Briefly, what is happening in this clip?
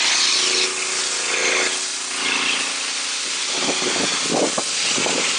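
Pressure washer foam cannon spraying thick shampoo foam onto a pickup's body panels and tyre: a steady hiss of the jet with a low hum underneath.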